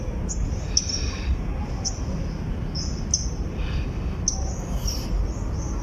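A bird chirping repeatedly, short high calls coming about once a second, over a faint steady low background noise.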